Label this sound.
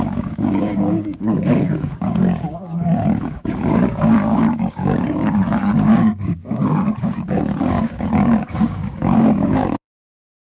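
big cat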